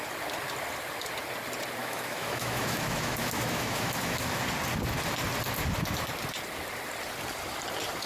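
Steady rain with gusty wind, with faint pattering ticks of drops. Two short gusts buffet the microphone about five and six seconds in.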